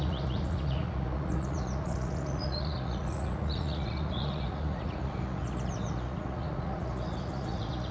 birds vs. excavators of a construction site close to the cemetery
the city, the country & me: april 10, 2013
Deutschland, European Union, 10 April 2013, 12:30